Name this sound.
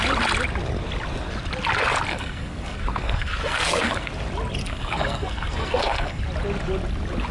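water splashing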